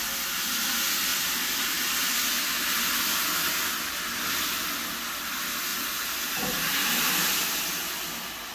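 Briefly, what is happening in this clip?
Hot ghee with cumin seeds poured onto haleem as a tadka, hissing and sizzling loudly as it hits the dish.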